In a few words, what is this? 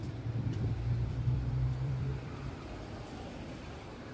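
bus engine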